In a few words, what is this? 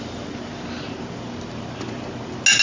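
fork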